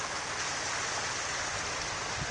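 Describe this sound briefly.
A creek running over stones, a steady rushing of water.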